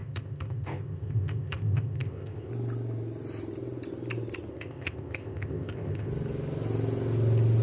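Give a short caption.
Pig-tailed macaque biting and chewing corn on the cob, a run of sharp crunching clicks.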